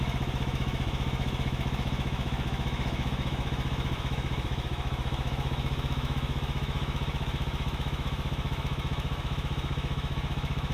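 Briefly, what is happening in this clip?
Gas engine of a Woodland Mills HM126 portable bandsaw mill running steadily as the saw head travels along a Douglas fir log, the band blade cutting.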